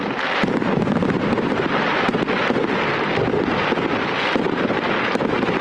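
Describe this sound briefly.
Fireworks display.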